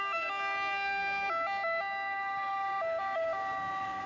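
Italian ambulance two-tone siren wailing, stepping back and forth between a high and a low pitch at an uneven pace.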